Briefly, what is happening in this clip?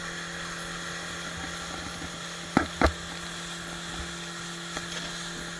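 Outboard motor running at a steady, unchanging speed, a constant hum.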